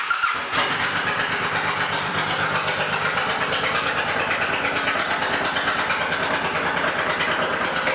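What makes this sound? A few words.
motorcycle engine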